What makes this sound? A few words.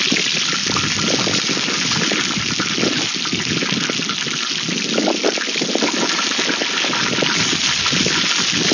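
rushing water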